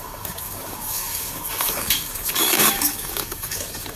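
Hands handling wires and corrugated plastic wire loom, with faint rustling and small clicks and one louder rustle a little past halfway.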